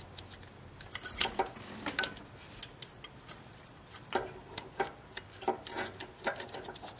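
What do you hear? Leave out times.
Bursts of quick metallic clicking and clinking from hands and tools on the mounting bolts of a new water pump, in three spells, as the bolts are started before tightening.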